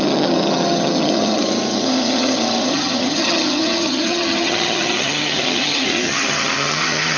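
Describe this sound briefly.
Modified Chevrolet pickup pulling truck's engine at full throttle dragging a sled. Its pitch climbs.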